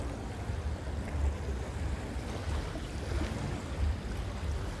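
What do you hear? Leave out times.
Beach ambience: wind rumbling on the microphone over the wash of gentle surf, with faint voices of people on the beach.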